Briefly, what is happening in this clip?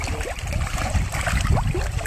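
Pond water slopping and splashing, with many small pops and splashes at the surface as tilapia take floating feed pellets.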